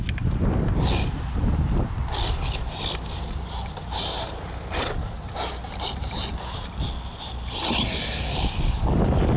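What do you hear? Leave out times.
Wind buffeting the microphone: a loud low rumble that swells and dips.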